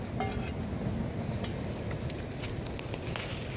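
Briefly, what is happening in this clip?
Small fire burning in a perforated tin-can camp stove: a steady low rumble with scattered light crackles and clicks.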